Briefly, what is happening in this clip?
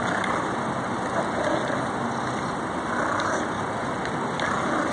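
Steady background noise like distant road traffic.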